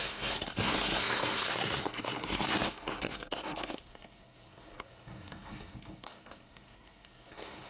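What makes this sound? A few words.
plastic bag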